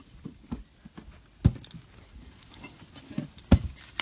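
Irregular footsteps and scuffs on dry, stony ground, with a few louder knocks, the loudest about one and three seconds in.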